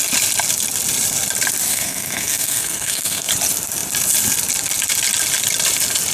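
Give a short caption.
Plastic sausage wrappers crinkling and tearing as they are peeled off by hand.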